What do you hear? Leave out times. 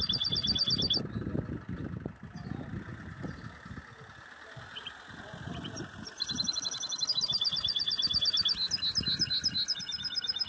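Caged finch singing.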